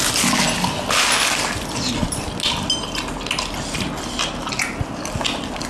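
Close-up eating sounds: chewing with many small wet clicks and smacks of the mouth, and a short breathy puff a little over half a second in.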